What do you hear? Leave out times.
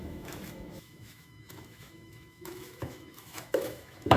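Plastic cling film being pulled from its roll and crinkled over a glass bowl.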